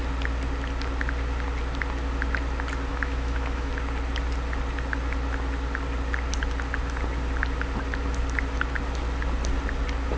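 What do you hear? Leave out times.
Tortoiseshell cat eating wet food from a paper bowl: a steady run of small, irregular chewing clicks and smacks, over a steady low hum.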